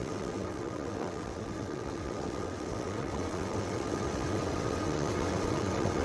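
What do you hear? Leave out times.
Steady machinery drone of a ship's engine room: a dense rumble with a few steady hum tones running through it, slowly getting louder.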